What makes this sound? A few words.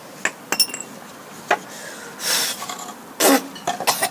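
handling noise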